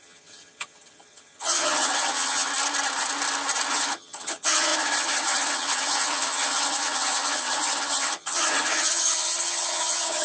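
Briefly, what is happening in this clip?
Drill press running a hole cutter through a thick steel plate, its motor and the cutting going steadily.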